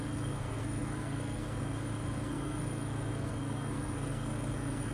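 Aircraft engine running steadily on board during flight: a loud, constant low hum that does not change.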